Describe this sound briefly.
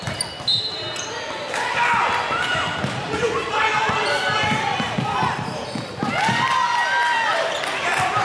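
Basketball game in a gym: a ball dribbling and bouncing on the hardwood court, with players and spectators shouting.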